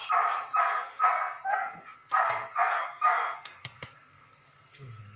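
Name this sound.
dog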